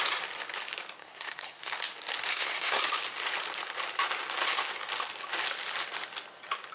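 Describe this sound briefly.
Clear plastic zip-top bag crinkling in uneven spurts as it is handled and rummaged through by hand.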